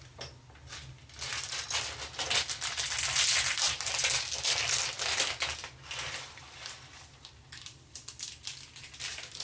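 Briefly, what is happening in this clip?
Thin plastic Lego parts bags crinkling and tearing as they are opened and handled, with irregular rustling and small clicks of plastic pieces being spilled and sorted on the table.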